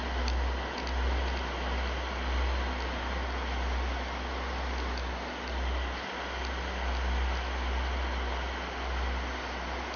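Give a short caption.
Quadcopter's brushless electric motors and propellers running steadily, heard from its onboard camera: a constant whine with faint high tones over a rushing noise. A fluttering low wind rumble on the microphone lies beneath it.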